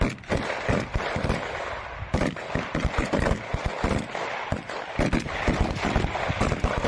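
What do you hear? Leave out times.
Several assault rifles and a bipod-mounted light machine gun firing together in rapid, overlapping shots. A few single shots come first.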